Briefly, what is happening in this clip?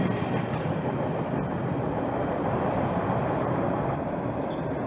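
MBTA Orange Line subway train running past on the rails, a loud, steady rush of wheel and track noise.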